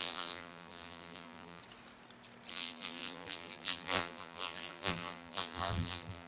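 White plastic courier mailer bag crinkling and rustling as it is pulled open by hand, in irregular crackles with the sharpest ones about three and a half seconds in and near the end.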